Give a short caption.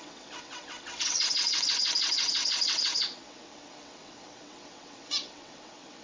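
Zebra finches calling.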